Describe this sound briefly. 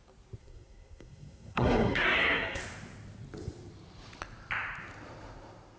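Billiard shot on an Italian carom table.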